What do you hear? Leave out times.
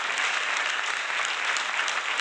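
A crowd applauding with steady, dense clapping.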